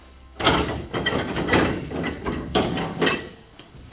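Irregular metallic clunks, scrapes and rattles as a Ford XY Falcon steering column is worked loose and pulled back out from under the dash. They start about half a second in and keep going with no steady rhythm.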